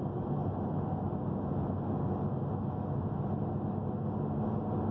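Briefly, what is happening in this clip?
In-cabin drone of a 2006 Ford Mustang's 4.0-litre V6 at highway cruise, mixed with steady road and wind noise.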